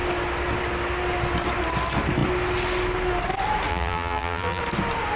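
A small knife slitting packing tape on a cardboard box: light scratches and scattered small ticks of the blade on tape and cardboard. Faint long, wavering held notes of a distant call to prayer sound in the background.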